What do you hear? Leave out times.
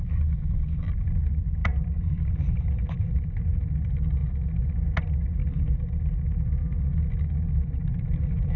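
Steady low rumble of wind buffeting the microphone and road vibration on a camera moving along a paved path, with a few sharp clicks or knocks now and then.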